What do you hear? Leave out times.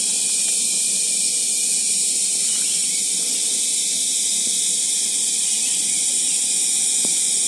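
Steady high-pitched insect chorus shrilling without a break.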